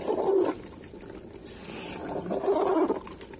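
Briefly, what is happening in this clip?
Ladle stirring chicken curry as it boils in an aluminium pot over a wood fire.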